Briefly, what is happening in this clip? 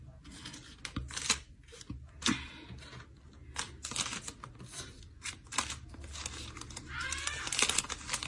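Small clear plastic bags and tiny plastic-film miniature snack packets crinkling and rustling as they are handled, in bursts with short pauses, with light clicks of small pieces.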